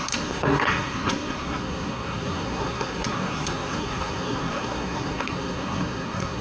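Scattered clicks and taps of a spoon and chopsticks against dishes during eating, several close together near the start and the loudest about half a second in, over a steady low hum.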